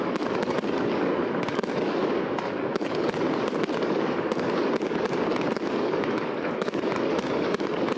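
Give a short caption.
Fireworks display: a dense, continuous crackling rush of bursting aerial shells and a burning pyrotechnic waterfall, riddled with small cracks and pops.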